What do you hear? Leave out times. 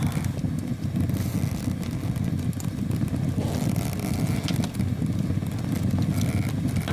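Open fire burning: a steady low rumble of flames with scattered sharp pops and crackles.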